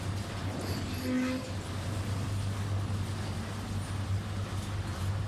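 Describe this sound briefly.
Diesel engine of an Eicher 380 tractor running steadily at idle with a low, even hum.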